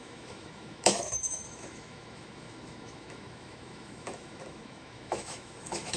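A long-haired cat moving about inside a cardboard box: one sharp knock with a brief high ring about half a second in, then a few softer taps and rustles against the cardboard near the end.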